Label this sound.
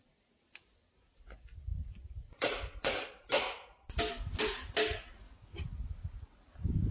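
hammer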